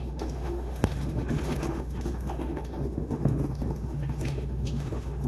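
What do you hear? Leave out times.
Kitchen tap running into a stainless-steel sink.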